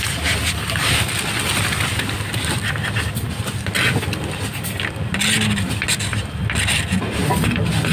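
Cats crunching dry kibble, with scattered small clicks, while a plastic spoon scrapes and pushes the kibble across the floor. A steady low hum runs underneath.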